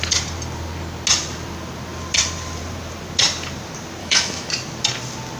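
A series of sharp clicks or knocks, about one a second, with a quick double knock near the end.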